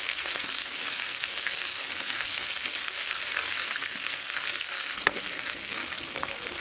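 Garfish pieces frying in hot oil in an iron karahi, giving a steady dense sizzle, with one sharp knock about five and a half seconds in.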